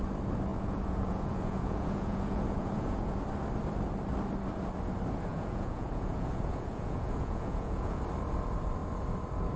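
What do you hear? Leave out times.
TVS Apache RR 310 motorcycle cruising at steady speed: a heavy, even rush of riding wind and road noise, with the single-cylinder engine's steady hum coming through at times.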